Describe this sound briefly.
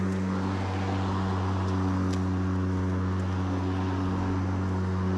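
EGO 56V Select Cut cordless mower running under load.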